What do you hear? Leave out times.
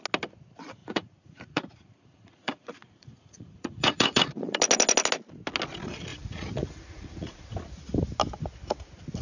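A hammer tapping small nails into thin wooden birdhouse slats, in clusters of quick sharp strikes, some in rapid runs.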